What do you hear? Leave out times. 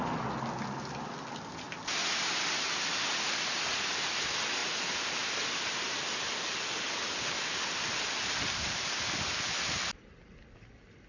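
Waterfall pouring down a rock face.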